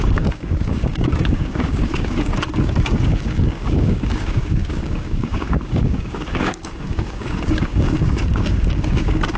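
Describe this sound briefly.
Mountain bike running down a rough dirt singletrack: tyres rolling over dirt and roots, with many quick knocks and rattles from the bike over bumps, and wind rushing on the microphone.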